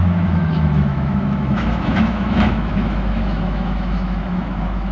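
A fire engine's diesel engine running as the truck pulls away up a street, its low drone fading as it recedes. A few short rushing bursts sound around two to three seconds in.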